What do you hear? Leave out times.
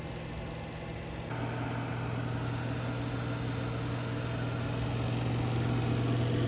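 A steady low mechanical hum with a few fixed overtones.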